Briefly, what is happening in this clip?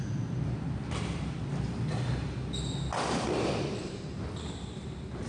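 Badminton racket strings hitting a shuttlecock in a rally.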